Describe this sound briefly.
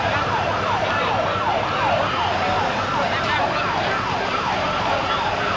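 Emergency vehicle siren in a fast yelp.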